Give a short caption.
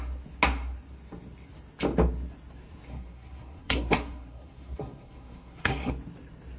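Wooden rolling pin rolling out stiff wheat dough thin on a round wooden board (chakla).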